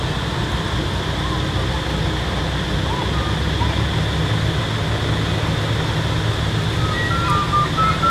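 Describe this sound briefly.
Steady outdoor background noise, low and even, with faint short high chirps now and then.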